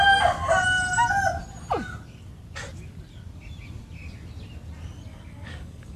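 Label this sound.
rooster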